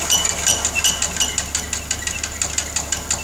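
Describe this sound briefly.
Inerter vibration-isolation test rig running under motor drive: a steady low hum with a rhythmic mechanical ticking from the moving crank, spring and inerter linkage.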